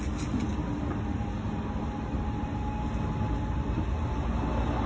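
Odakyu 3000-series electric commuter train running: a steady rumble of wheels and traction motors, with a faint high whine through the middle.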